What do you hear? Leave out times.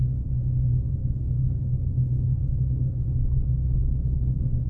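Steady low rumble of a car driving: engine and tyre noise on the road, rising and falling slightly.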